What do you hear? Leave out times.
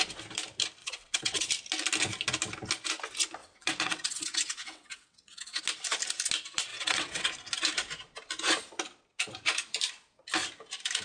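Plastic palm rest of a Lenovo ThinkPad T530 being pried off with a plastic guitar pick: dense runs of clicks and crackles as its clips snap loose, with a few short pauses.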